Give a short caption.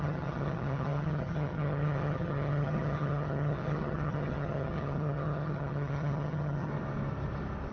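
Motorboat engine running at a steady pitch as the boat moves across calm water.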